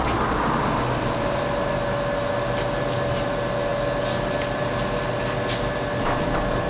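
Steady mechanical room hum with one constant mid-pitched tone, like ventilation or a fan. There is a brief swell of noise about half a second in and a couple of light knocks near the end.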